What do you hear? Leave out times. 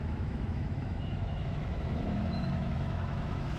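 Steady street traffic noise, road vehicles running past without a break, with people's voices rising briefly now and then.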